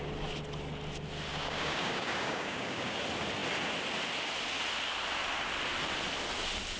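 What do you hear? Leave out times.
Surf washing on the shore with wind on the microphone.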